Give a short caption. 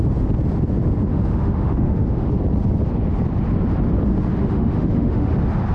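Steady road and wind noise of a moving car.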